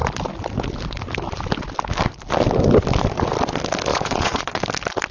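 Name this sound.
plastic wrap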